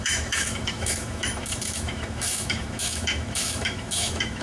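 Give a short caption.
Wrench and hex key tightening a lock nut on a steel fork's head tube bolt.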